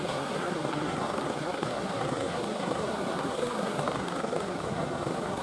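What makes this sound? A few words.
boat engine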